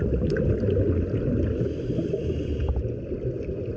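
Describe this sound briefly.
Underwater sound of scuba breathing through a regulator, heard muffled through the camera housing.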